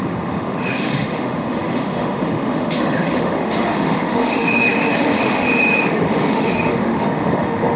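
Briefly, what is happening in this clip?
Intermodal freight train of trailer and tank-container wagons rolling past close by, a steady rumble of wheels on the rails. High-pitched wheel squeal comes and goes several times.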